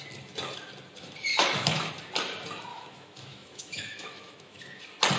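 Badminton rackets hitting the shuttlecock during a fast doubles rally: a run of sharp, irregularly spaced smacks with a short echo from the hall. The loudest hits come about one and a half seconds in and again near the end.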